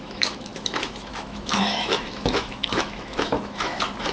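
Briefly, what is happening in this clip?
Close-up eating sounds of several people eating rice and pickles with their hands: chewing and lip smacks as many small irregular clicks, with fingers working food on plates.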